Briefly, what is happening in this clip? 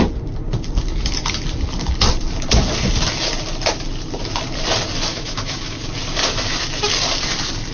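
A cardboard trading card box being handled and opened.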